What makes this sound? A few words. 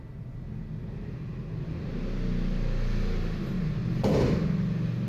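martial arts movement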